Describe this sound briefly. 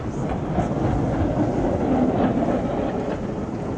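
Steady low rumbling noise with a few faint clicks, easing off slowly.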